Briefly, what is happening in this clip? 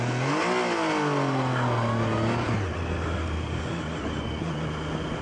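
Motorcycle engine revving as the bike pulls away.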